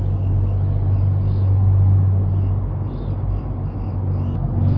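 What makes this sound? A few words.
cable car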